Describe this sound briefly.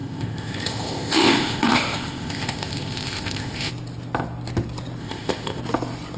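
GoPro Hero 5 Black retail box being handled and opened: scattered clicks, knocks and crackles of the clear plastic case and cardboard packaging, with a few sharper snaps.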